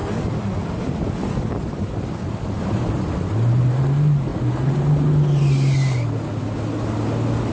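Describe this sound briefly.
A lifted Jeep with a 4.0-litre straight-six engine fording a river: the engine pulls steadily under load over the rush and splash of water thrown up by the front tyre.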